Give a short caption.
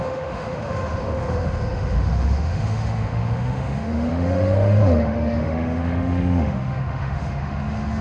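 A car accelerating along the road. Its engine note climbs.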